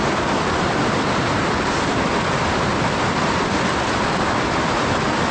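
Steady rush of a mountain trout creek running high and fast in flood after days of rain.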